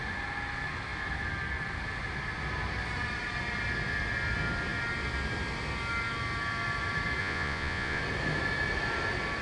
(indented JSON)
{
  "title": "Budapest, Bajcsy-Zsilinszky út, Hungary - (-191) Platform at Bajcsy-Zsilinszky út metro station",
  "date": "2017-01-22 15:44:00",
  "description": "Stereo recording from a platform at Bajcsy-Zsilinszky út metro station in Budapest.\nrecorded with Zoom H2n\nposted by Katarzyna Trzeciak",
  "latitude": "47.50",
  "longitude": "19.06",
  "altitude": "114",
  "timezone": "Europe/Budapest"
}